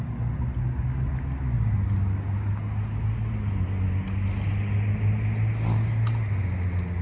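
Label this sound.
engine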